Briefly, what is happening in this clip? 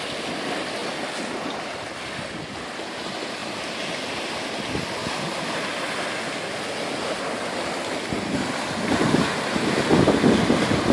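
Small sea waves breaking and washing onto a sandy beach in a steady rush, with wind buffeting the microphone.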